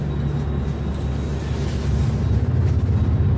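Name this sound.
rumble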